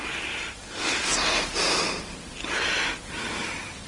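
A person breathing and sniffing close to the microphone, a run of short noisy breaths about one every second.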